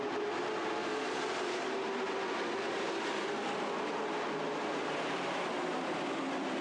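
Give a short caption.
Engines of dirt-track race trucks running at racing speed, several at once, their pitch rising and falling as they lap the oval.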